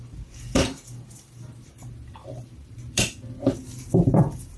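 Sharp metallic clicks and knocks as the AR lower receiver and its small parts are handled while the trigger pin is seated: one about a second in, another about three seconds in, and a quick cluster near the end.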